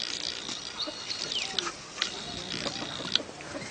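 A dog and a kangaroo play-fighting on grass: scattered short, sharp clicks and faint, brief low animal sounds.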